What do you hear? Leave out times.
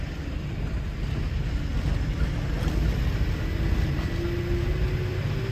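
Bus engine running with road noise, heard from inside the cab as the bus drives.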